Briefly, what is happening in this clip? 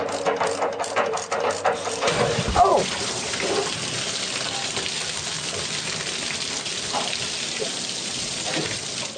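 Rapid clicking of a wrench loosening an electric water heater's upper heating element.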